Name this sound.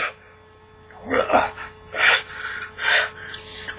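man coughing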